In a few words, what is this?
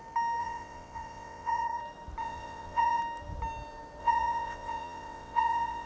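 crossing bell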